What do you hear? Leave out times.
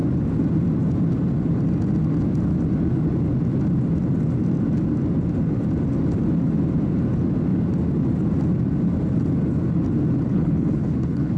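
Cabin noise of a Boeing 737-800 in flight, heard from a window seat over the wing: the CFM56-7B turbofans and the rushing air make a steady low rumble that stays even throughout.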